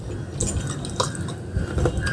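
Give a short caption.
Close-up chewing and crunching of hard baked clay pot pieces, with irregular sharp clicks as the fragments break between the teeth.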